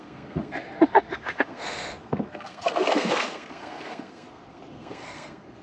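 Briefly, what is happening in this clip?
Water splashing and slapping beside a kayak as a foul-hooked freshwater drum thrashes at the surface.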